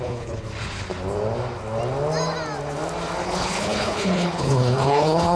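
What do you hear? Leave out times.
A competition Opel Astra F hatchback driven hard round a tight asphalt course: its engine revs rise and fall again and again as it accelerates, lifts and accelerates between turns.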